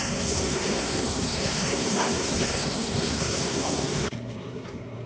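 Gravity-feed air spray gun hissing steadily as it sprays paint onto a wooden speaker cabinet. The hiss cuts off suddenly near the end.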